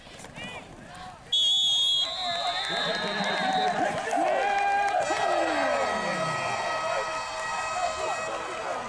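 A referee's whistle blows one sharp, high blast about a second in and fades over the next two seconds. After it, crowd voices shout and cheer from the stands.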